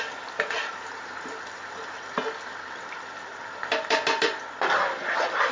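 Jaggery syrup sizzling in a pot of hot ghee with whole spices and almonds, stirred with a spoon. A quick run of sharp spoon knocks against the pot comes about two-thirds of the way through, followed by busier scraping.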